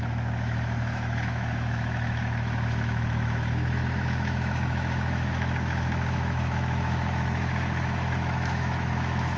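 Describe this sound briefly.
Compact tractor engine running steadily under load while driving a PTO flail mower (SICMA TA) through heavy weeds.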